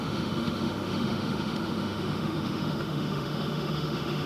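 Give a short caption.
Dishwasher drain pump running on and on with a steady hum.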